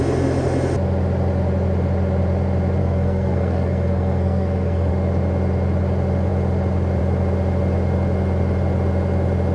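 Bobcat compact track loader's diesel engine running steadily, a constant low hum with no revving, as it powers the hydraulics of a skid-steer-mounted CPT push system.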